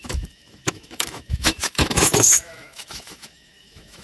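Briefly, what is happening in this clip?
Paper rustling and crinkling as a sheet of white paper is folded and creased by gloved hands, with scattered taps on a steel table.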